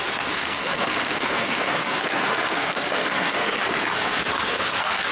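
Steady rain falling on water and leaves, with many small drop splashes scattered through it.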